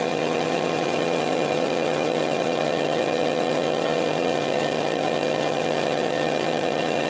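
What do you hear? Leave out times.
Steady electrical hum of a CNC pen-drawing machine, a dense cluster of fixed tones that holds at one level while the pen draws.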